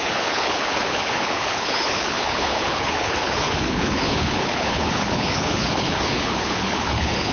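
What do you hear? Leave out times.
Steady rain falling on leaves and wet ground.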